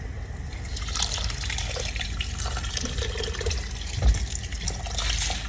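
Water poured from a kettle into a pot of rice, splashing and trickling steadily. The pour picks up about a second in, and there is a single dull knock about four and a half seconds in.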